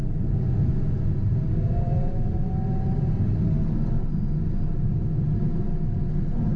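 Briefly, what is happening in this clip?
Caterpillar 973C track loader's diesel engine working under load, heard from inside the cab as a loud, steady rumble.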